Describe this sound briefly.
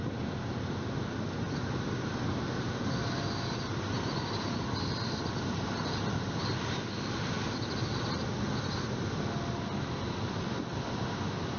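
Running noise of an MTR Tung Chung Line K-Train electric multiple unit at speed.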